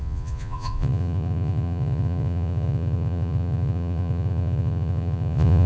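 A few clicks and one short beep from a microwave oven's controls, then the oven starts and runs with a steady low hum. Near the end the hum suddenly gets louder.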